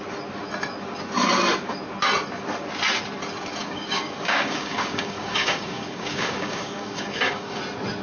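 Ceramic wall tiles being set by hand: about half a dozen irregular clinks and scrapes of tile against tile and tools, with a longer scrape about one and a half seconds in and the sharpest click about four seconds in.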